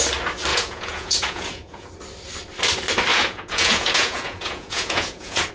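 Paper sheets and clear plastic packaging rustling as they are handled and shuffled, in several short bursts of crinkling with brief pauses between.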